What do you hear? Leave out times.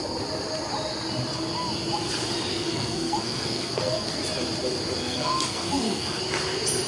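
A steady, high-pitched chorus of insects droning without a break, with a few faint short chirps scattered over it.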